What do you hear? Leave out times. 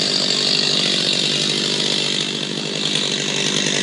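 Stihl chainsaw running under load in a cut.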